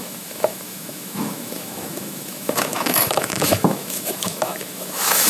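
Small plastic Lego pieces clicking and rattling as a hand picks through a pile of them on a wooden floor, in a quick flurry of clicks midway, with a brief rustle near the end.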